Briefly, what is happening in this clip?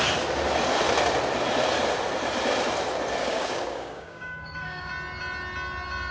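Diesel commuter trains passing close by.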